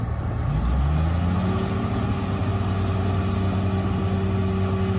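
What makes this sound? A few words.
bulldozer engine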